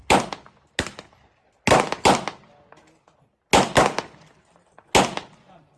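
A string of about seven gunshots at uneven spacing, some in quick pairs, each trailing off in a brief echo. It is a shooter's timed run of fire at numbered targets.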